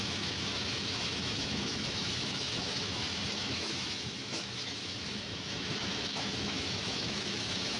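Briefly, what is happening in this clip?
Pakistan Railways passenger train running at speed, heard from inside a coach: a steady rumble and rush of track noise, with the wheels clicking irregularly over rail joints.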